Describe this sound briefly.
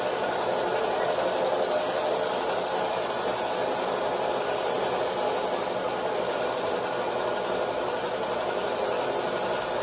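Gravity-feed paint spray gun hissing steadily, with an air compressor running, as red paint is sprayed onto motorcycle body panels.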